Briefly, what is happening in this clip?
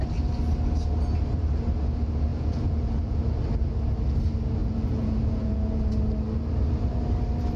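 On-board sound of a Volvo B7TL double-decker bus on the move: a heavy rumble from its six-cylinder diesel and ZF automatic gearbox, with a steady whine from the cooling fan, the so-called 'Hoover' sound.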